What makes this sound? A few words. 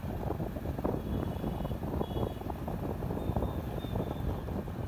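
vehicle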